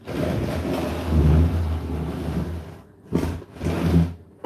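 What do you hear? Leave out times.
Whirlpool dishwasher being opened after its cycle: the door and the wire racks clunking and rattling.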